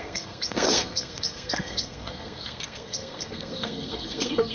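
Mostly quiet lettuce rinsing in a plastic bowl of water at a steel sink: one brief splashy rustle about a second in, then faint drips and small clicks. Faint bird chirps in the background.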